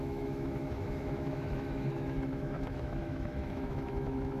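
Bass boat's outboard motor running steadily at speed, with water rushing past the hull and wind buffeting the microphone.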